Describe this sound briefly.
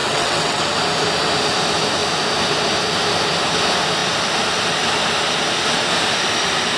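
Twin CFM56 turbofan engines of a Boeing 737 Classic at taxi power: a steady jet whine with thin high whistling tones over a broad rushing hiss, as the airliner taxis close by.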